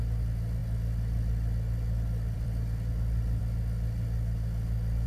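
Steady low hum with a faint hiss underneath, unchanging throughout.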